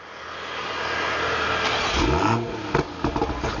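Toyota GR Supra Mk5's turbocharged straight-six engine running, revved up and back down about two seconds in, followed by a quick blip of the throttle.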